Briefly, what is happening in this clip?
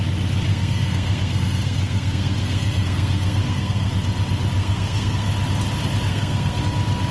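Diesel freight locomotives running with a steady low engine rumble as a freight train rolls by, with a thin steady whine over it.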